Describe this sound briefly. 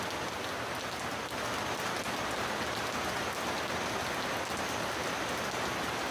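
Steady heavy rain falling into puddles on a stony path, with many close drops ticking sharply.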